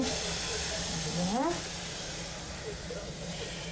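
Crepe batter sizzling as it is poured into a hot, oiled frying pan: a loud hiss that starts at once and slowly fades. A brief rising vocal sound from the cook comes about one and a half seconds in.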